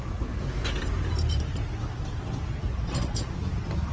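Wire fish-grilling baskets clinking against the steel grill as they are handled: a few sharp metal clinks about a second in, around a second and a half, and again near three seconds. Under them runs a steady low rumble of street traffic.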